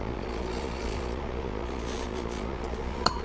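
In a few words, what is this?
spray can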